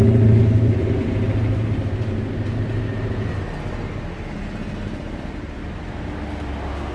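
A motor vehicle's engine running close by, a steady low hum that slowly fades away over the seconds.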